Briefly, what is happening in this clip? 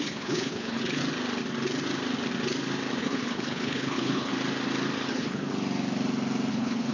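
Riding lawn mower engine running just after a push-button start.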